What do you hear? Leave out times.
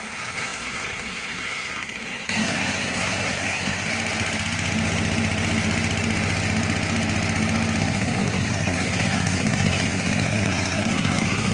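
Plant machinery running steadily, with a constant engine-like low hum.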